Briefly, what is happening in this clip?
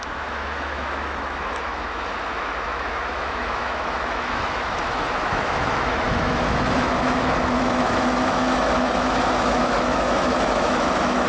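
Road traffic with heavy trucks driving past.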